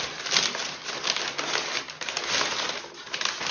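Brown kraft wrapping paper rustling and crinkling as a wrapped item is pulled out of a cardboard box and unwrapped by hand, in irregular scratchy bursts.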